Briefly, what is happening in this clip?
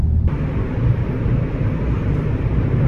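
Low road rumble heard from inside a moving car.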